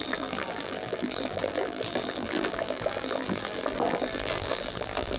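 Thick tomato sauce bubbling and spitting in an aluminium pot, with a few sharp knocks, the loudest about two and a half and four seconds in.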